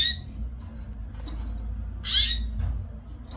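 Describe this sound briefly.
Canary calling.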